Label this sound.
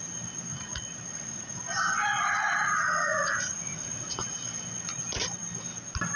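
rooster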